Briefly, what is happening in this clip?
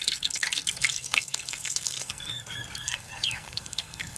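Rice pakora batter sizzling and crackling in hot oil in an aluminium pot as hand-shaped portions are dropped in to deep-fry, with many sharp pops.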